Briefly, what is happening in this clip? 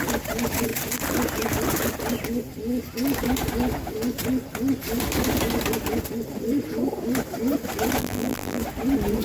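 A flock of fancy pigeons cooing, many low wavering coos overlapping without a break, with a few brief sharp rustles or flutters among them.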